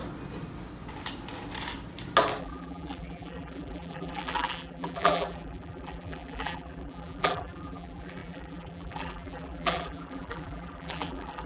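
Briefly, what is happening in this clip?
Mike and Ike candies clicking against a small lidded bottle as they are dropped in one or a few at a time, with lighter rattling of candies being dug out of a plastic cup.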